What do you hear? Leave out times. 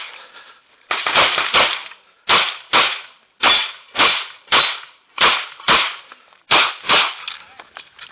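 Rapid semi-automatic pistol fire in a practical shooting stage: shots come in quick pairs and short strings, separated by brief pauses as the shooter moves between targets.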